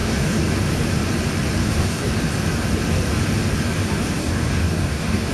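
Cabin noise inside an Airbus A380-842 climbing after takeoff: the steady low rumble of its Rolls-Royce Trent 970 engines and the rush of air past the fuselage, heard from a window seat over the wing.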